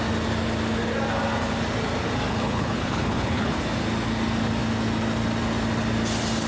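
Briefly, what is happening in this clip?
R211T subway train standing at the platform with a steady electrical hum.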